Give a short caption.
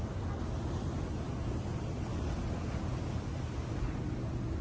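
Water rushing and churning along the hull of a lake cruise boat under way, a steady wash of noise with a low, even hum from the boat's engine underneath.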